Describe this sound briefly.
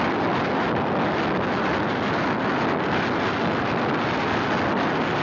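Steady wind noise on the microphone over the road noise of a moving vehicle.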